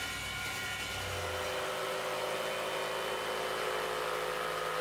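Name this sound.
power saw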